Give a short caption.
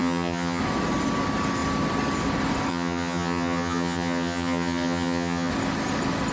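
Automatic horizontal baler running, its hydraulic power unit making a steady hum with a few held tones over it.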